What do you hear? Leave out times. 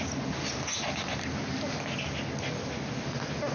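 Two Cavalier King Charles Spaniels, a puppy and an adult, play-fighting at close range: soft snuffling, mouthing clicks and rustling.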